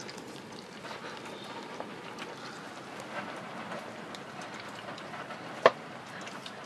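Wet chewing and licking as a kitten and a Great Dane eat meat off a ham bone, a steady crackle of small smacks and ticks, with one sharp click about five and a half seconds in.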